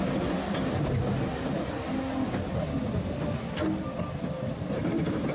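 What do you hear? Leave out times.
Volvo EC240 crawler excavator's diesel engine running steadily while the boom and arm are worked. Three sharp metallic clanks.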